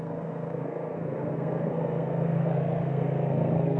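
A motor engine running steadily with a low hum, growing louder about two seconds in.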